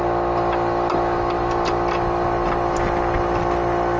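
A few light metallic clicks of a wrench working the packing nuts on a boat's propeller-shaft stuffing box, the sharpest about a second in, over a steady engine-room machinery hum made of several fixed tones.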